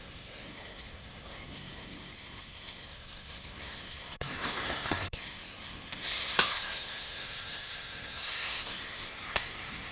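Onions and spices frying and sizzling in oil in a kadai while a metal spatula stirs and scrapes them. There is a sharp clink about six seconds in and a lighter one near the end, and the sizzle drops out briefly twice around the middle.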